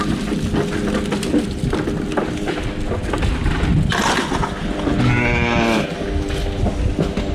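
Goat kids bleating: one long bleat about four and a half seconds in, following a brief, louder rising sound a second earlier.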